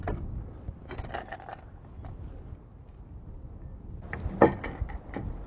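Scattered light clicks and rustles of handling, with a denser cluster near the end as a cardboard box of plastic wrap is picked up and opened, over a low rumble of wind on the microphone.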